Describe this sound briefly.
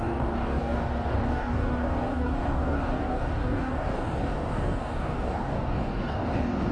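Honda Monkey 125's single-cylinder four-stroke engine running steadily under way, over a heavy low rumble.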